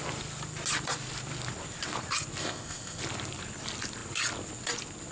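Slotted metal spatula clinking and scraping against an aluminium pot as cassava leaves are stirred in boiling water. There are several sharp clinks over a low steady hiss, and the loudest clink comes right at the end.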